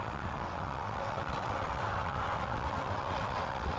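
Steady outdoor background noise of road traffic: a low rumble with a hiss that swells a little in the middle, and a soft low bump near the end.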